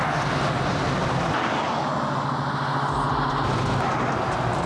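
1968 Chevrolet C10 pickup driving along the road: a steady engine note with tyre and road noise.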